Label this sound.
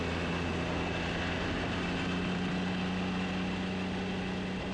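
lawn mower engine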